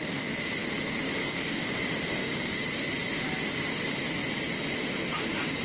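Aircraft turbine engine running steadily on the flightline: an even rushing hiss with a constant high-pitched whine.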